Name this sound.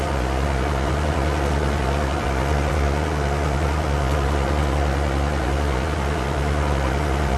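boat engine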